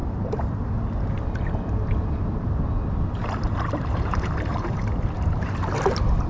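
Kayak paddle dipping and water trickling and splashing off the blade, over a steady low rumble. The splashing grows busier about halfway through.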